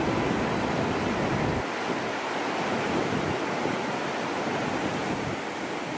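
Ocean surf washing up a sandy beach: a steady hiss of breaking and receding waves that eases slightly toward the end.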